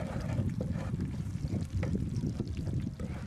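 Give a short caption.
Chopped garlic sizzling in oil in a frying pan on a portable gas stove, with short clicks of a wooden spatula scraping the pan as it is stirred.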